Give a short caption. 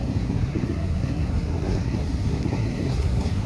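Diesel-hauled passenger train passing over a level crossing.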